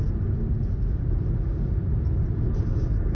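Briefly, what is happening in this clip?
Steady low rumble of road and tyre noise inside a Hyundai i20's cabin, cruising on a concrete expressway.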